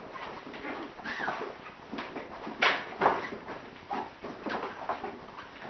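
Indistinct voices talking in a small room, with two sharp knocks a little past halfway, half a second apart.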